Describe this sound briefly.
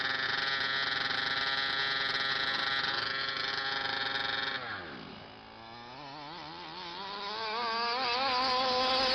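Two-stroke engine of a gas RC Baja buggy held at a steady high rev.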